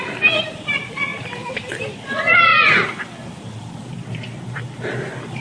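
High-pitched voices that sound like children, with short calls and a louder, higher call about two seconds in.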